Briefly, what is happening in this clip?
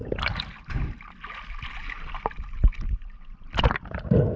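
Underwater sound heard through a diver's action camera.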